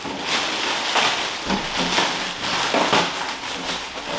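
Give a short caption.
Clear plastic bag crinkling and rustling as an air fryer oven is pulled out of it, with a few dull knocks from the oven being handled.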